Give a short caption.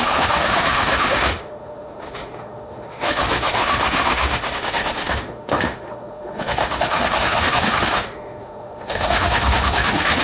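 Baby carrots grated by hand on a handheld flat grater: rapid scraping strokes in five or six bouts, with short pauses between them.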